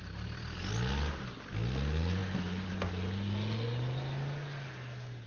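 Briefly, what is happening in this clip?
Off-road 4x4's engine revving up and dropping back in repeated surges, with steadier running at a lower pitch between the surges.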